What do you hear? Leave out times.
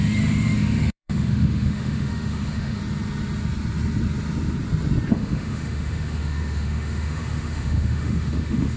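Volvo EC210B crawler excavator's diesel engine running under load as the hydraulics swing the boom and work the bucket, its pitch rising and shifting as the machine works.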